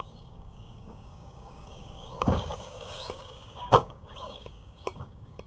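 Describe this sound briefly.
Arrma Big Rock V3 RC monster truck bashing on a dirt yard track: its electric motor whines, rising and falling as the throttle is worked mid-way through, between sharp knocks of the truck landing and hitting the ground.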